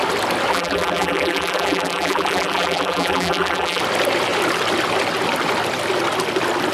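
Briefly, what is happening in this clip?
Steady rushing and trickling of water along the hull of an aluminium canoe as it moves through calm water.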